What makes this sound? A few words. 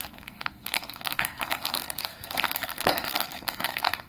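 cellophane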